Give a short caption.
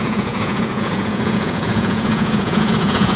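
LNER K4 three-cylinder 2-6-0 steam locomotive working a goods train.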